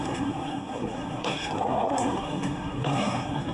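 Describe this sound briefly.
Wooden spatula stirring wet, seasoned chickpeas in a pan: a soft squishing of the chickpeas in their liquid.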